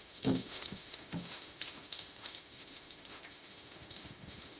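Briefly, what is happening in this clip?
Puppies at play: claws ticking and scrabbling on a hard cork floor as they wrestle and chase, with a few brief puppy vocal sounds.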